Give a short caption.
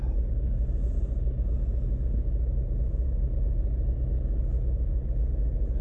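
Heavy goods lorry's diesel engine idling with a steady low rumble.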